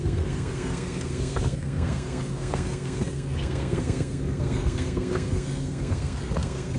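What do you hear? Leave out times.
Motorboat engine running at a steady pitch under the rush of water and spray thrown off the hull at speed, with wind buffeting the microphone.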